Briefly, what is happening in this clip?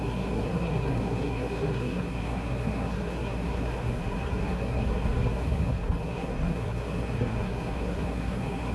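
LG window air conditioner running: a steady hum of compressor and fan with a constant mid-pitched tone over a low rumble.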